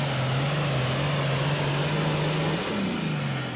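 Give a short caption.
Turbocharged pulling tractor engines under full load. First a Farmall's engine winds down with a falling turbo whistle. After a sudden cut, a John Deere 8110's engine pulls hard with a high turbo whine, its note sinking as the sled load builds.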